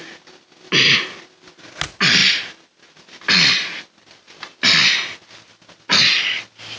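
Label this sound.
human breath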